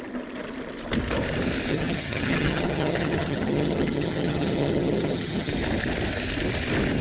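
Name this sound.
wind noise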